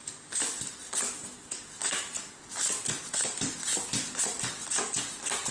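Playing cards being dealt one at a time onto a felt table, each card making a short flick as it comes off the deck and lands. The cards come about every half second at first, then faster, two to three a second.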